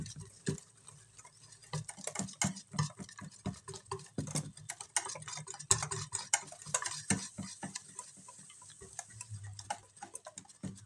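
Wire whisk beating thick besan (gram-flour) batter in a stainless steel bowl: rapid, uneven clicking and tapping of the wires against the metal.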